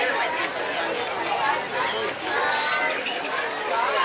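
Chatter of several people talking over one another, children's voices among them, with no words standing out clearly.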